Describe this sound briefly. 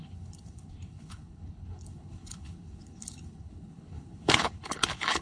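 Light crackles and taps as a blue jay moves about on dry leaves and picks at in-shell peanuts in a cardboard box.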